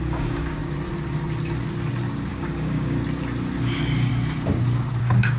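A steady low hum as a cloth wipes down a stainless-steel sink counter, with a brief faint squeak and then two light knocks near the end, the second the loudest.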